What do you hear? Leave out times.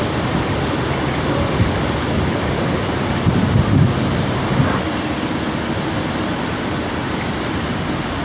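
Steady outdoor noise, a mix of hiss and low rumble, with a few brief knocks from handling the camera.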